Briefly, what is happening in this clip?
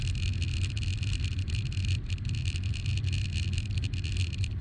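Steady rush of wind on the microphone with tyre noise from a bicycle being ridden along a road: an even, continuous rumble that does not change.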